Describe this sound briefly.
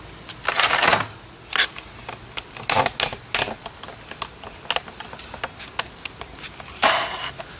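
Clear plastic blister tray of a boxed model airliner being handled.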